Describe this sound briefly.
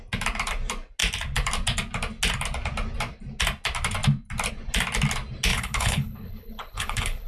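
Fast typing on a YMDK Wings Alice-layout mechanical keyboard with Akko Jelly Black linear switches and Akko Neon keycaps: a quick, continuous clatter of keystrokes with a few short breaks.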